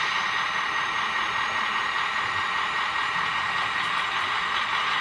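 Sound decoder in a TT-scale class 118 model diesel locomotive playing an ESU recording of a class 246 diesel engine idling: a steady, hissy hum through the model's tiny loudspeaker, thin and lacking in bass.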